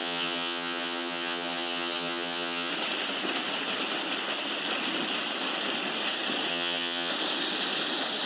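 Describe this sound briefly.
Stream water rushing and splashing steadily where it pours into a pool.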